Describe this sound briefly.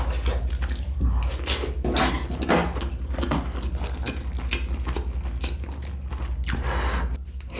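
Close-up eating sounds.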